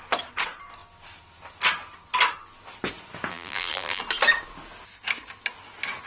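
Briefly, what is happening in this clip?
Ratcheting wrench clicking in quick runs.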